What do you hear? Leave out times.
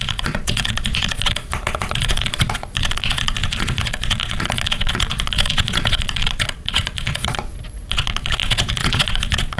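Continuous typing on a KMG TKL custom mechanical keyboard: a full-aluminium plate in sandwich mount with Gateron X switches lubed with Krytox 205g0, topped with CRP keycaps. The result is a dense, even stream of crisp keystroke clacks.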